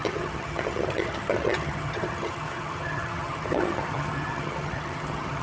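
Light, irregular clicks and taps of a small screwdriver and screws against the resin printer's plastic front cover as it is screwed back on, with one sharper click about three and a half seconds in.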